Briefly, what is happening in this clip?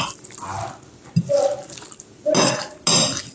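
A metal spoon and fork clinking and scraping against a bowl as a wet ground-chicken, carrot and egg lumpia filling is mixed by hand, in irregular knocks.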